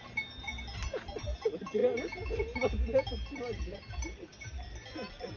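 Cowbells on a herd of grazing cattle clinking faintly, over a low rumble.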